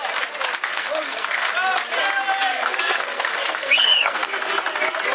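A group of people clapping and applauding, with several men's voices talking and calling out over the clapping.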